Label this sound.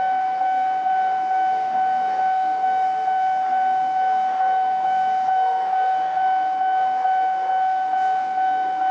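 crossing bell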